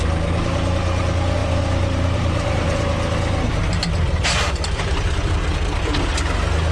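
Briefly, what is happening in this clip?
UTB Universal U445 tractor's diesel engine running steadily under load, heard from inside the cab, while it drives a rear rotary tiller through garden soil.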